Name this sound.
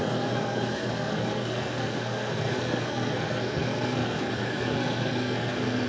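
drill press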